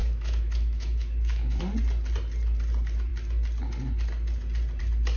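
Quick, light clicks and taps repeating over a steady low hum, with a brief murmur of a voice about two seconds in.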